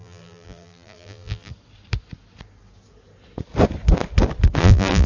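Handling noise on an iPad mini's microphone: a few scattered taps, then from about three and a half seconds in a loud, dense, irregular run of knocks and rubbing as the tablet is grabbed and moved.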